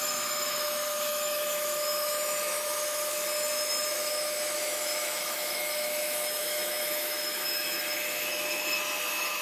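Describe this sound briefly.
2011 Hoover Spin Scrub Max Extract 77 carpet shampooer running steadily with a constant whining hum, its suction motor pulling water back out of wet carpet.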